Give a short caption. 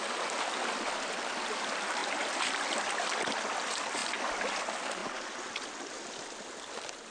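Running creek water.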